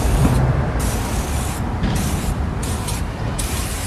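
Aerosol can of foaming tire cleaner hissing as it sprays onto a car tire's sidewall, in several bursts with short breaks between them.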